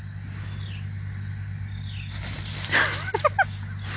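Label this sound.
dog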